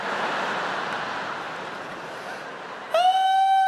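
Large arena audience laughing, dying down gradually. About three seconds in, a man's voice cuts in with a long, high, steady held note.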